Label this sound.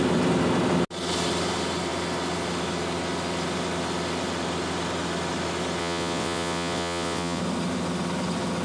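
tractor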